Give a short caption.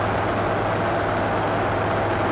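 A vehicle's engine running at cruising speed under heavy wind and road noise.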